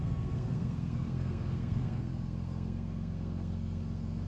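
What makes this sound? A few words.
diesel engine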